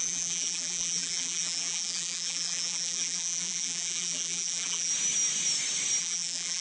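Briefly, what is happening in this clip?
Pneumatic air scribe working rock off an ammonite: a steady hiss with a high whine whose pitch wobbles up and down as the tip bears on the stone.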